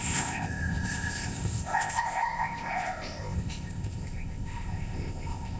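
Rooster crowing: one crow about two seconds in, lasting about a second and a half and falling in pitch at the end.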